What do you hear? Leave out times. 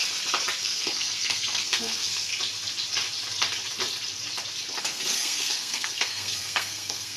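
Green chillies frying in hot oil in a steel kadai: a steady sizzling hiss, broken by a few short sharp clicks.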